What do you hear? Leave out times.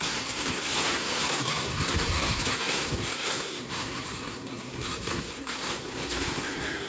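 Thin tissue wrapping paper rustling and crinkling as it is handled and pulled open close to the microphone, a dense continuous crackle.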